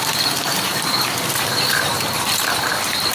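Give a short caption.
Kittens playing on and around a wicker basket and cardboard scratcher: a few soft taps and scratches.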